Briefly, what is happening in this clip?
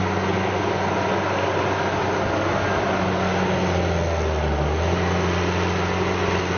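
Diesel engine of a Kubota DC70 tracked harvester, converted to a rotary tiller, running steadily under load as it churns a flooded rice paddy.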